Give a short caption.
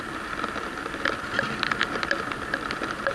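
Steady typhoon rain hissing down, with single drops striking the boat's deck close to the microphone as sharp, irregular ticks.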